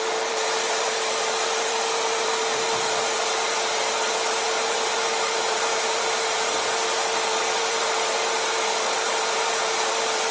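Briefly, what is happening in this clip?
Electric wood router in a router table running loud and steady while routing a slot in a pine board.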